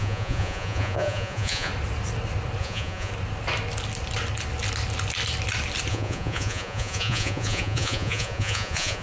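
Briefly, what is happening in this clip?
Silicone spatula working softened butter in a glass mixing bowl.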